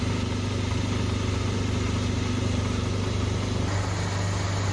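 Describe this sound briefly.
Ballast-fluid transfer pump running steadily with a low hum while it pumps fluid into a tractor tire.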